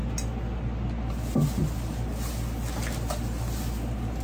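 Steady low hum of an air conditioner and fans. About one and a half seconds in comes one dull thump, the loudest sound, followed by a softer knock, as items are handled on the table.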